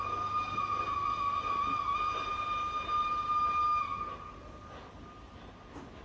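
Steam locomotive whistle: one long steady blast of about four seconds, a single tone over steam hiss, cutting in abruptly and fading out.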